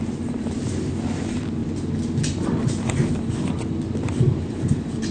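Black poodle puppy's toenails clicking on a vinyl kitchen floor as it moves about, scattered light ticks over a steady low hum.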